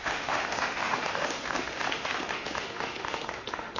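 Audience applauding: many hands clapping together, starting suddenly just after the start and dying away near the end.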